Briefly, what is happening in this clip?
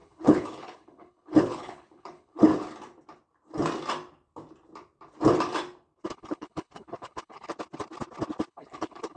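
Suzuki RM250 two-stroke dirt bike being kick-started with the choke on.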